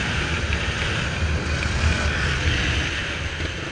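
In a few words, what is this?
dirt bike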